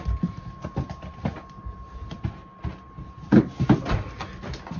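Rustling, knocks and handling noises from a cardboard cereal box being moved about close to the microphone, with a louder cluster of knocks and rustles about three and a half seconds in.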